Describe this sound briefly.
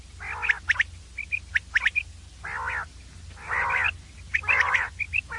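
Common quail calling.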